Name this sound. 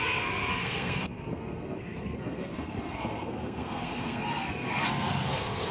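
jet aircraft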